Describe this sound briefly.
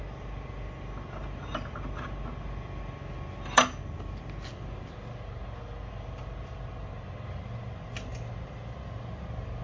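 Scattered knocks and clicks of a wooden blank and a steel bench vise being handled.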